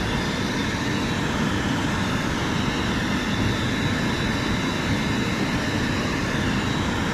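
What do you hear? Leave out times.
Dog-grooming blower dryer running steadily: a loud, even rush of air with a thin, high whine from its motor.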